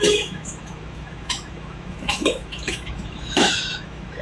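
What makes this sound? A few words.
box cutter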